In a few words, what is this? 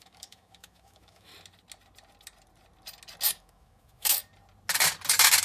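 screws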